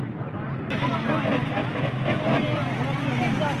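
People talking in the background over a steady low hum, with no clear words, louder and fuller after a cut about a second in.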